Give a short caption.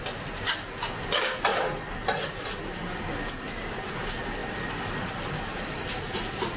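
Fried rice sizzling in a wok over a gas burner while a metal ladle stirs it, scraping and clanking against the wok again and again.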